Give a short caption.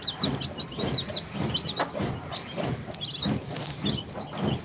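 Chickens: chicks peeping with short high calls throughout, over lower clucking and a few sharp knocks.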